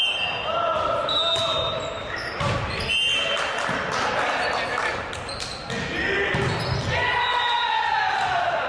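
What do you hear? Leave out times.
Indoor volleyball play in an echoing gymnasium: the ball being struck and bouncing on the hardwood floor in repeated sharp hits, with players' voices calling out throughout.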